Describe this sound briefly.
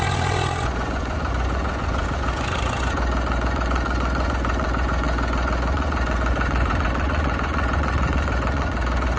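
Tractor engine sound, running steadily at idle, laid over toy tractor footage.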